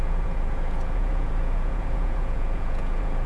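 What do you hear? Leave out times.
A vehicle engine idling steadily with a constant hum.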